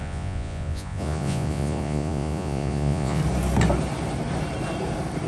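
A steady low rumble like an engine running nearby, with one sharp knock about three and a half seconds in, chopsticks striking the stainless steel mixing bowl.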